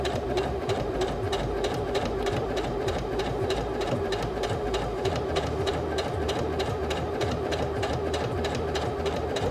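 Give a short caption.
Singer Featherweight C240 sewing machine stitching steadily through a thick, many-layered denim jeans hem, its integrated even feed engaged, with a fast, even needle rhythm over a motor hum. The hum rises slightly in pitch and gets a little louder late on as the sewing speeds up.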